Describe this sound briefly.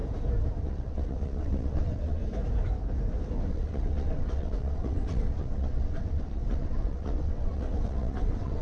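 Key System 187 electric railcar running along the track: a steady rumble of wheels on rail, with occasional light clicks from the rail joints.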